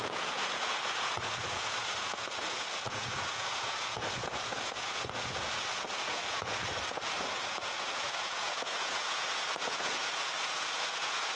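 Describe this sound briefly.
Fireworks display: aerial shells bursting and crackling stars popping in a dense, continuous crackle, with sharper bangs scattered throughout.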